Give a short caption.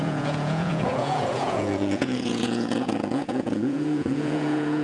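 Rally car engines at full throttle on a stage, pitch rising and dropping again and again through gear changes and lifts for the corners, with several cars passing in turn.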